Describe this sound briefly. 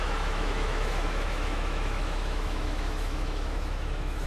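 Heavy rotator tow truck's diesel engine running steadily, a constant low rumble.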